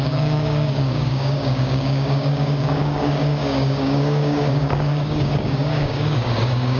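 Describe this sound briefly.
Parrot AR.Drone quadcopter's electric motors and propellers running, heard up close from the camera mounted on the drone: a steady buzz whose pitch wavers up and down as the motors change speed.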